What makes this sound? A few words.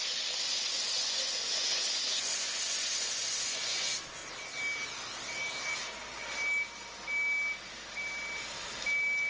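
reversing alarm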